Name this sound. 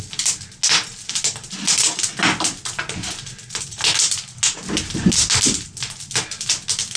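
shovel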